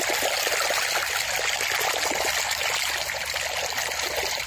Soundscapes > Nature
At the Creek-Nature Sounds tr2(2)
This sound captures the ambiance soundscape of the creek with water flowing over rocks and faint birds chirping in the background.